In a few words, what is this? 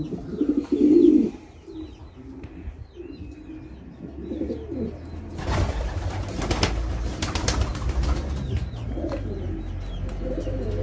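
pigeon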